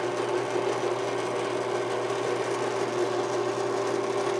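Rikon bench-top variable-speed drill press running steadily with an even motor hum, its spindle turning at about 660 rpm.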